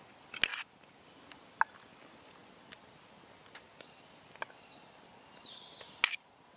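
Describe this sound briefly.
Scattered clicks and knocks from a metal spoon serving roast potatoes onto a wooden plate.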